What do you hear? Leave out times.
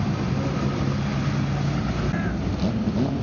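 Diesel pickup truck engines running at the drag strip's start line, steady and loud.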